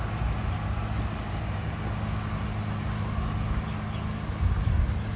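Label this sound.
engine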